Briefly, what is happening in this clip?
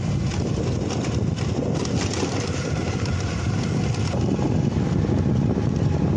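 Motorcycle running while being ridden over a rough dirt and gravel road: a steady, loud engine and road rumble.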